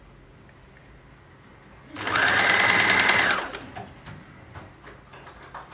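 Small home electric sewing machine stitching one short run of about a second and a half: its motor whine rises, holds steady and drops off as it stops. A few small clicks of fabric being handled near the end.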